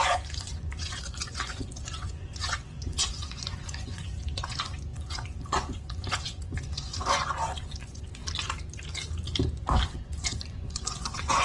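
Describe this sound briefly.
Spoon stirring a thick, wet mix of shredded chicken, cream cheese, ranch dressing and hot sauce in a stainless steel mixing bowl: irregular wet squelches and clicks of the spoon against the metal.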